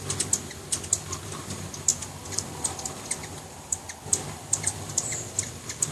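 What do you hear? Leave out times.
Hummingbirds chipping around a feeder.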